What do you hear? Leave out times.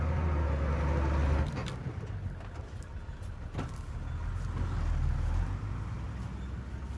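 Heavy diesel engines of earthmoving machinery running, the engine note rising and falling as they work under load.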